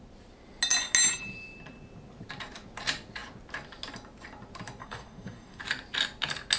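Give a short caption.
Steel tools and machine parts being handled and set down at a milling machine as the drill bit and workholding setup are taken apart: irregular clinks and clatters.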